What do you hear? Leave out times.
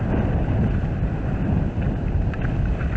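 Wind rushing and buffeting on the microphone of a skier's action camera during a downhill run, with skis hissing over packed, tracked snow.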